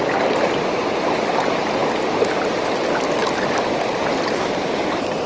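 River running high after a typhoon, its current rushing steadily with a dense, unbroken wash of water noise.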